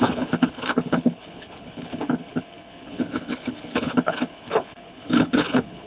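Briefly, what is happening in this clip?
Kitchen knife cutting up pieces of carp on a wooden cutting board: irregular crunchy clicks and scrapes as the blade goes through skin and small bones and knocks on the board.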